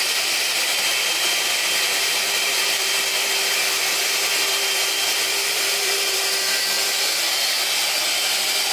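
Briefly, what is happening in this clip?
Router spindle of a homemade CNC machine running steadily at high speed while its bit engraves a drawing into wood.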